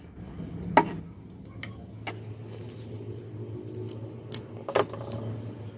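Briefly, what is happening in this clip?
Scattered small metallic clicks, clinks and taps as 18650 lithium-ion cells are handled and worked with pliers.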